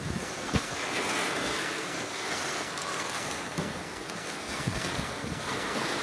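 Strong storm wind rushing steadily, with gusts buffeting the phone's microphone in low thumps about half a second in and again around three and a half and four and a half seconds in.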